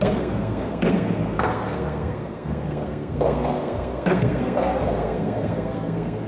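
Steel-tip darts striking bristle dartboards: a string of short sharp knocks, the sharpest near the end, over the steady murmur of a busy hall.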